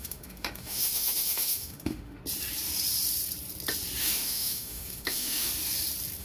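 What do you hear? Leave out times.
A hand stirring a mix of beans, lentils and raisins in an aluminium pot.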